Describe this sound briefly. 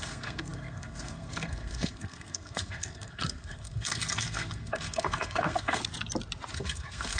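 A dog's metal collar tag and ring jingling and clinking as it walks and clambers over boards and rocks, with scattered clicks of its paws.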